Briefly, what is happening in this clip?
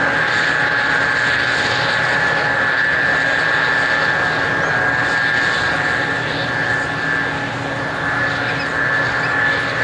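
Combine harvester running while harvesting: a steady mechanical drone with a high whine, growing gradually fainter as the machine moves away.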